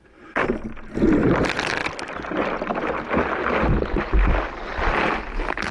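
Ice and water splashing and churning in a plastic bucket, starting abruptly about half a second in and going on noisily, with some cracking of ice.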